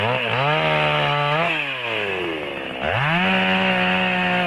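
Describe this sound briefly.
Two-stroke chainsaw revving up and dropping back again and again as it cuts through pine branches, with a few longer full-throttle cuts between the short bursts.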